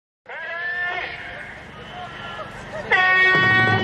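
A voice giving two long, high held calls: the first starts about half a second in and slides slightly, and a second, higher and steadier call comes near the end.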